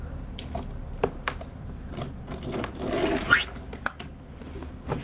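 Small plastic toy dump truck and loader handled on a hard tabletop: scattered light clicks and knocks of plastic parts, with a scraping rub about three seconds in.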